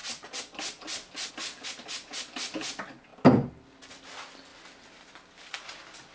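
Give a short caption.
Trigger spray bottle misting a bundle of dark Ecuador wrapper tobacco leaves in runs of quick, even squirts, with the dry leaves rustling as they are turned.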